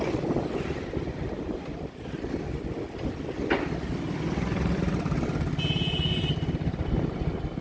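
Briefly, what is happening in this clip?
Busy city street traffic heard from a moving motorcycle.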